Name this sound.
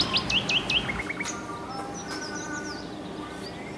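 birds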